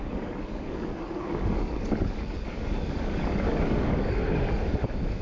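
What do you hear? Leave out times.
Mountain bike descending a dirt downhill trail at speed: wind rushing over the microphone mixed with tyres rolling and the bike rattling.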